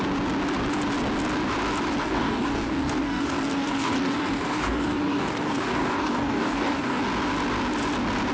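Quad bike engine running steadily under way, very loud with an unbroken drone.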